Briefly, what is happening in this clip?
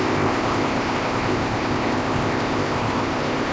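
Heavy tropical rain falling steadily on trees and dense vegetation, an unbroken hiss.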